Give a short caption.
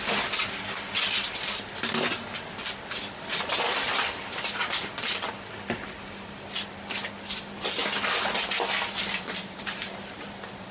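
Grocery packages being set down on a wooden countertop: scattered knocks of boxes and packets touching down.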